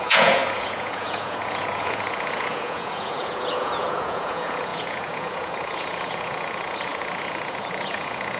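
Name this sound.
clicks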